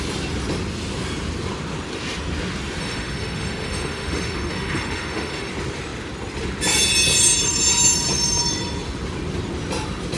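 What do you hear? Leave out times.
Freight train's tank cars and boxcars rolling past: a steady low rumble of steel wheels on rail with scattered clicks at the rail joints.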